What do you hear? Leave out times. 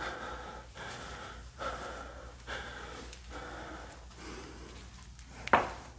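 A person breathing heavily and fast near the microphone, the breaths coming in a steady rhythm.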